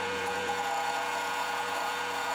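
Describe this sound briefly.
Wood lathe running with a steady motor hum while a gouge cuts a spinning heart-shaped cherry blank, throwing shavings.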